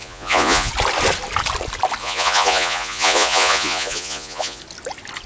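Hands splashing and sloshing in shallow stream water, rinsing mud off a freshly dug-out crab, in irregular bursts from about half a second in until near the end.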